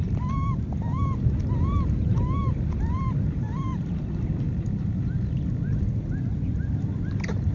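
Infant macaque crying: a run of short, arched, nasal calls, about two a second, that stop after about three seconds and return fainter and higher about five seconds in. A steady low rumble of background noise runs underneath.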